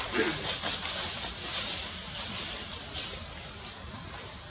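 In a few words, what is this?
insects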